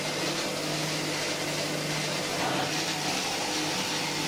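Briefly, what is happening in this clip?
A steady machine hum with a constant hiss over it, even and unbroken throughout.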